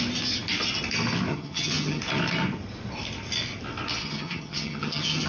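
Small hard building parts clattering and clicking as several hands sort and fit them together on a tray, in a quick, irregular run of clicks.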